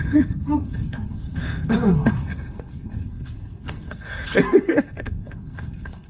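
Men eating scalding-hot food in a rush, huffing and blowing to cool their mouths, with short grunts and a louder vocal exclamation about two-thirds of the way through.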